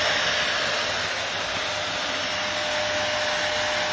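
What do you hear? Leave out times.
Delta ULV cold fogger (5-litre disinfection sprayer), its electric blower motor running steadily while pushing out a fine mist: an even rushing hiss with a steady whine.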